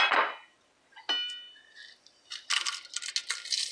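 Metal clinks against a metal pressure-cooker pot: two sharp ones at the start and a ringing one about a second in. Then comes a rapid crackling burst as chopped dried red chilies go into the hot oil.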